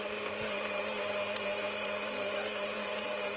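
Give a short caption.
Countertop blender running steadily at an even pitch, blending a thick smoothie in its tall jug.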